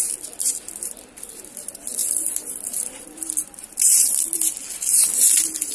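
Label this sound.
candy wrapper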